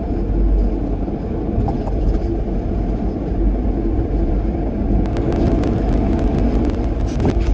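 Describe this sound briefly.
Car driving slowly through the enclosed car-carrying wagons of the Eurotunnel Shuttle: a low engine and tyre rumble.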